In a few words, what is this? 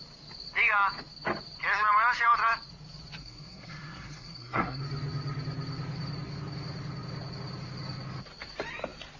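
voice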